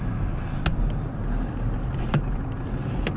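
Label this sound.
handling noise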